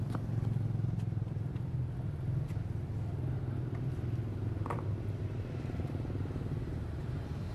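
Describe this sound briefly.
Steady low rumble of street traffic.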